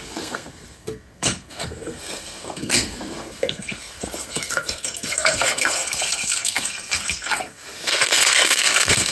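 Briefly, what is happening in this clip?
Clinks and knocks of an aluminium cooking pot and spirit-stove parts being handled and set down.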